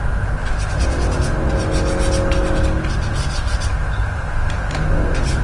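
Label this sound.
paintbrush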